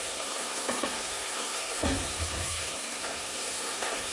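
Chopped tomatoes sizzling in hot oil with fried onion and garlic in a pressure cooker as a wooden spatula stirs them, with sharp knocks against the pot about one and two seconds in.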